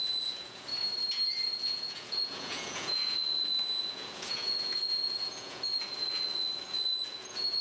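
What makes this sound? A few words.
machine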